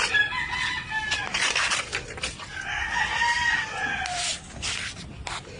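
A rooster crowing twice. The first is a short call about a second in; the second, longer crow rises and falls, starting near the three-second mark. Scattered crackling clicks run underneath.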